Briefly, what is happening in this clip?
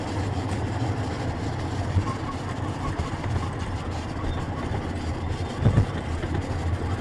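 Ride-on miniature railway carriage rolling along the track, heard from on board.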